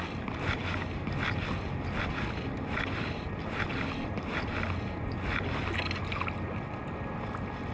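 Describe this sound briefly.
Water lapping and rippling under a steady low hum.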